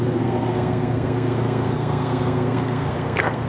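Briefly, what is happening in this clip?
Car engines running close by with a steady low drone.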